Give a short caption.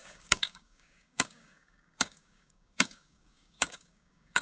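Pickaxe blows into stony, rocky ground.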